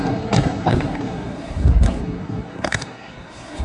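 Handling noise from a phone camera on a broken tripod: a sharp knock at the start, then a few clicks and knocks, with a dull thump about two seconds in.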